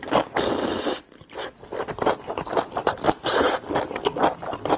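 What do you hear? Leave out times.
Close-miked wet chewing and crunching of napa cabbage kimchi and spicy instant ramyeon noodles.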